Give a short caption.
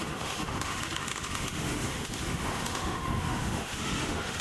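Motorcycles running along a road in a group, heard from a moving motorcycle, with steady wind rumble on the microphone.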